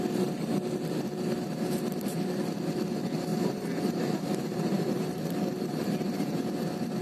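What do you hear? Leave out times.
Steady cabin noise of an IndiGo Airbus A320-family airliner moving on the ground with its jet engines at low power: an even hum with a steady engine tone and a faint high whine.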